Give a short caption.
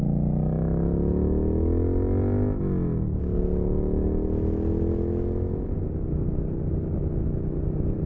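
2017 Triumph Street Twin's 900 cc parallel-twin engine, through a Termignoni two-into-one full exhaust, accelerating onto the highway.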